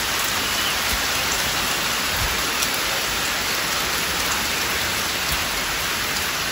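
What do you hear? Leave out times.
Steady rain falling, a continuous even hiss, with a few soft low thumps now and then.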